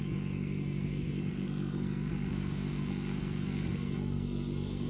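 Toyota Cynos EL44's 5E-FHE four-cylinder engine idling steadily, with a few faint clicks over it.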